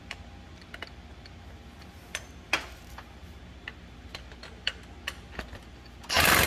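Scattered clicks and taps of a socket, extension and tools on metal, then near the end a power wrench starts up loud on a bolt and runs steadily with a fast rattle.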